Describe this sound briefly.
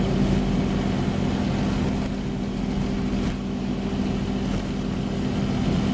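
Scania OmniCity N230UD double-decker bus's diesel engine running steadily at idle, a constant low hum heard from inside the lower deck.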